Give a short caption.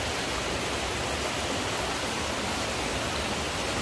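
Rocky mountain stream rushing over boulders, a steady even rush that grows slightly louder.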